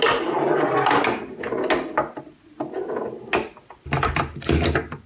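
A steel ball rolls and rattles across a homemade plywood pinball playfield, with several sharp wooden clacks as the hand-worked mechanical flippers kick it. The knocks cluster near the end.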